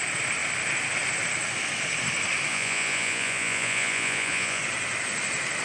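Steady rushing noise of a grass and stubble fire burning across a paddock, mixed with strong wind, with no distinct crackles standing out.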